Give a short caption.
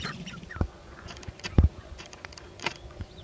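Male sharp-tailed grouse displaying on a lek, with duck-like clucking and cackling calls.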